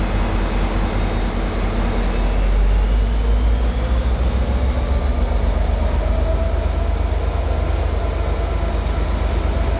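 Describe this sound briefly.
Diesel-electric locomotive hauling a V/Line passenger train, running with a steady heavy rumble.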